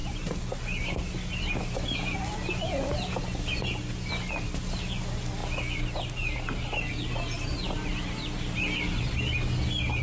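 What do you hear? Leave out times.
Chickens clucking, with many short high chirps repeating throughout over scattered light knocks.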